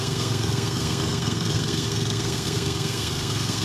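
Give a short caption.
Engine-driven rice thresher running steadily as rice bundles are fed in, a loud mechanical hum with the threshing drum rattling.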